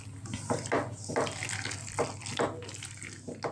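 A spatula stirring a thick, creamy macaroni mixture in a pan: wet squelching and scraping strokes against the pan, irregular, about two a second.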